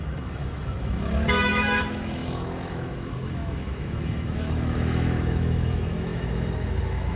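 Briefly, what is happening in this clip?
Vehicle horn honking in street traffic.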